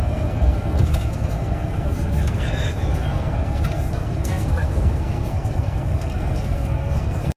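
Steady deep rumble of road and engine noise inside a moving bus cabin. It cuts off abruptly near the end.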